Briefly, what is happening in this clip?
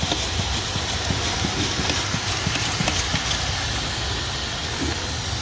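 Hand trigger sprayer on a plastic bottle squeezed over and over, misting water onto seed-tray soil: a hiss of spray with repeated clicks of the trigger.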